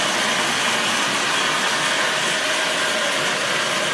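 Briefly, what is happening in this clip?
OO gauge model train running on its track.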